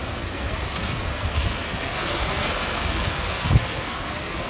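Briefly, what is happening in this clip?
Wind buffeting the microphone over a steady wash of sea waves, with irregular low gusty thumps.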